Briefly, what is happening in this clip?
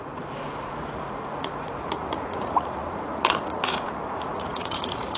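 Ice cubes clinking and knocking against a plastic straw and paper cup as iced milk tea is stirred.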